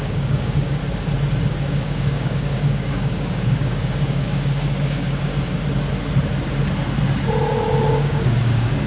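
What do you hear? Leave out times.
Steady low rumble of a motor vehicle running.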